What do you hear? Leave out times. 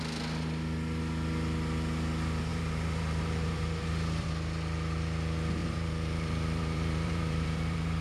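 Engine of a 1999 GMC C7500 bucket truck running steadily.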